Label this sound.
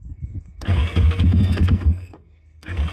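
motorcycle starter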